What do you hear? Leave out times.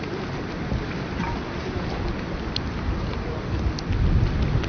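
Wind rumbling on the microphone over water lapping and splashing in a swimming pool as uniformed swimmers tread water.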